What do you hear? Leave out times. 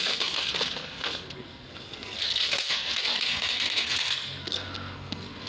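Xbox 360 console's plastic casing and metal chassis being stomped on and smashed on asphalt.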